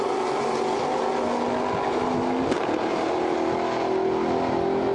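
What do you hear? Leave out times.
Two drag cars, one a 2013 Shelby GT500 with its supercharged V8, running a quarter-mile pass at full throttle, the engine notes climbing and stepping up through the gear changes as the cars pull away down the track.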